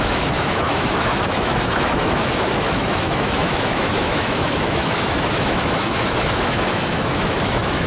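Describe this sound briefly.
Wind rushing and buffeting over the microphone of a vehicle moving at road speed: a loud, steady rush with no distinct engine note.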